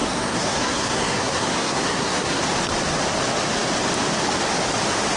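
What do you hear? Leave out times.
Shallow rocky stream running over small cascades: a steady rush of water, with a few brief clicks scattered through it.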